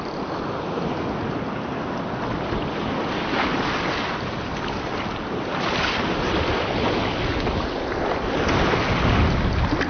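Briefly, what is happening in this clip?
Small surf waves breaking and washing through shallow water.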